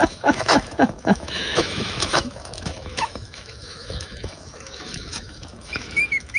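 Puppies squeaking: a few short, high, bending chirps near the end. Before them come a quick run of rustles and light knocks as the puppies push through strawberry leaves in a pot.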